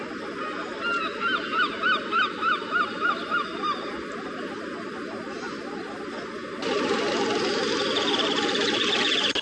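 A gull calling: a run of about nine short repeated calls, about three a second, lasting about three seconds. Behind it is a steady background rush that gets louder about six and a half seconds in.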